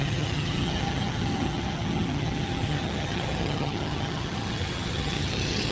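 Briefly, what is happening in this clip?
Street traffic: cars and motorcycles running past on the road in a steady rumble.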